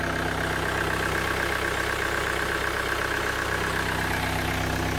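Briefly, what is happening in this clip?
Hyundai Santa Fe engine idling steadily, heard up close in the open engine bay.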